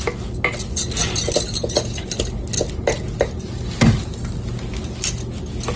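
Spatula scraping and tapping against a glass mixing bowl as thick dip is scraped out into a shallow metal pan, with irregular light clinks and one louder knock about four seconds in.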